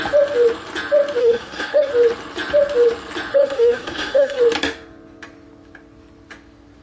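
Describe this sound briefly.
Antique cuckoo quail clock striking the hour.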